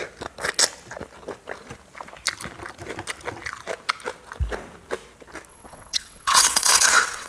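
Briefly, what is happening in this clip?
A person chewing crunchy food from a meal of papaya salad, pork cracklings and raw vegetables.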